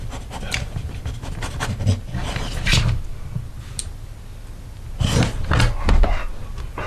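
A puppy panting, with scuffing and knocks as it climbs down off the table, loudest about four and a half to five and a half seconds in.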